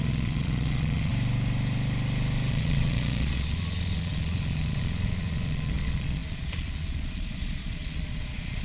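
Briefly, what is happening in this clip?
Touring motorcycle's engine running at road speed with wind noise.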